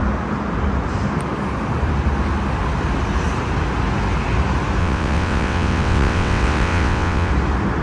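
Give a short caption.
Road traffic: a steady rush of passing cars.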